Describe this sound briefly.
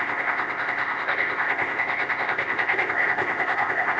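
Nickel Plate Road 765, a 2-8-4 Berkshire steam locomotive, approaching under power.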